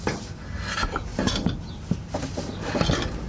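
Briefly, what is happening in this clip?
Replacement drive shaft (propeller shaft) for a 2009 Subaru Outback clanking and knocking irregularly against the car's underbody as it is worked into place by hand.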